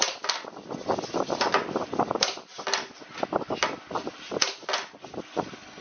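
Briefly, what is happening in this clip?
Pine strips handled on a plywood workbench: the wood slides and rubs, with scattered sharp knocks as the strips are set down and tapped into place.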